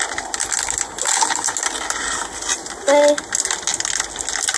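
Plastic candy wrapper crinkling and crackling as it is handled, in quick irregular bursts.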